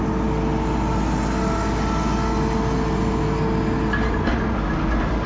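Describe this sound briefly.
ASV RT-40 compact track loader running under load, heard from inside its cab. It gives a continuous engine and hydraulic drone with a steady whine, and a few scattered clanks and knocks as it works over broken concrete.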